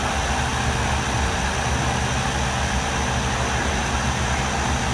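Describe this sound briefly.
Flex XFE 7-12 80 three-inch polisher running at an even speed with an orange foam cutting pad, working coarse cutting compound into clear coat: a steady motor whir with an even hiss that does not change.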